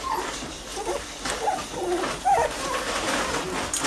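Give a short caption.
Three-week-old miniature schnauzer puppies making short whimpers and squeaks while they eat from food bowls, with scattered smacking and rustling noises in between.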